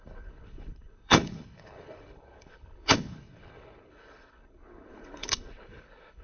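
Two shotgun shots about a second and three quarters apart, each a sharp crack with a low boom trailing after it.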